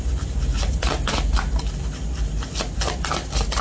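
Tarot deck being shuffled by hand: a run of soft, irregular clicks of cards slipping against one another.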